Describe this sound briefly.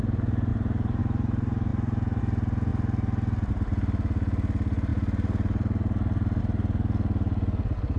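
A machine running with a steady low drone that holds the same level and pitch throughout.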